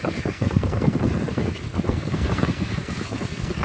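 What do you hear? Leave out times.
Strong sea wind buffeting the microphone: a loud, gusting low rumble that rises and falls.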